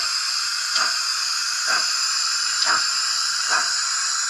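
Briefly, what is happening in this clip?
Steam-locomotive sound from the Hornby Castle model's fitted sound unit.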